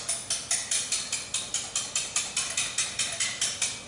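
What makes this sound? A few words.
whisk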